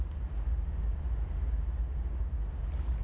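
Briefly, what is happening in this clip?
Wind rumbling on the microphone: a steady, loud low roar.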